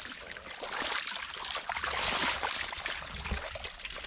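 Irregular splashing and sloshing of shallow muddy water as hands grope through it for catfish, with water running off a catfish lifted out over a metal basin.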